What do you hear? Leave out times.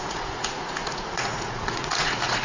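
Small plastic parts bag rustling and crinkling in the hands.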